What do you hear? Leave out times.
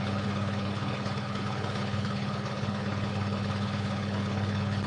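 Super 8 film projector running with a steady mechanical hum.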